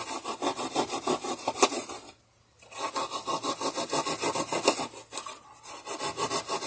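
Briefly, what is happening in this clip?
A knife sawing through the wall of a styrofoam cooler, cutting out a round hole.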